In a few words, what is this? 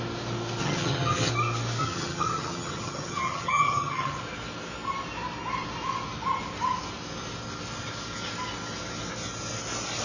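puppy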